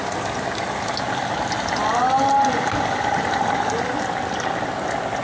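Hot oil sizzling and bubbling steadily in a pot of frying cassava, with one sharp click about two and a half seconds in.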